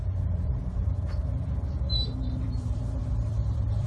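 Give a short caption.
Kitten purring steadily, a continuous low rumble, while its head is stroked.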